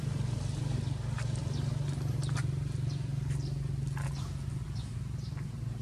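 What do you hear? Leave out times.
A steady low hum that holds level throughout.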